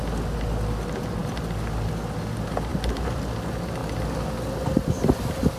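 Vehicle engine running steadily as it drives along, with wind noise on the microphone and a cluster of knocks about four and a half seconds in.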